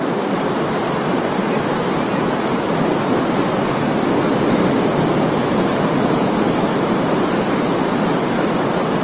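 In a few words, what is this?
ocean surf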